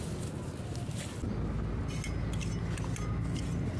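Cleaver blade cutting through lemongrass stalks: a handful of short, sharp snicks from about halfway in, over a low steady hum.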